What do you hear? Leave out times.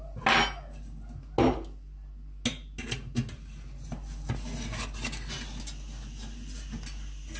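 Utensils knocking and scraping against a steel pan and its perforated steel plate: irregular sharp clinks and knocks.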